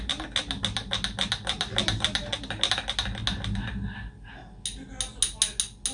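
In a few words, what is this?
spoon stirring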